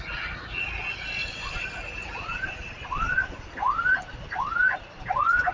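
Road traffic rumble, with a series of about six rising whoops roughly two-thirds of a second apart starting about one and a half seconds in, and a thin steady high tone before them.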